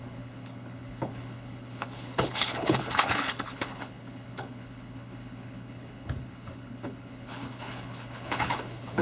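Handling noise from unpacking a diecast model airliner: a few small clicks, then polystyrene foam packaging scraping and rustling for about a second and a half. About six seconds in there is a soft knock as the metal model is set down on a wooden desk, followed by more light rustling near the end.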